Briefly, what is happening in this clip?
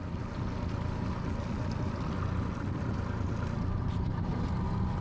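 Four-stroke outboard motor running with the boat under way, over a steady wash of water and wind.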